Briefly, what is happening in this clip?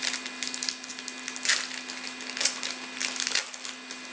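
A trading-card pack's wrapper being torn open and crinkled by hand: irregular crackling and rustling.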